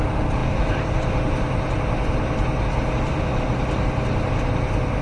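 Semi truck engine running with tyre and road noise, heard steadily from inside the cab while driving.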